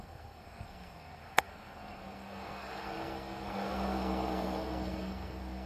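A car passing along the street, its engine hum and tyre noise swelling to a peak about three and a half seconds in and then fading away. A single sharp click comes just before the car is heard.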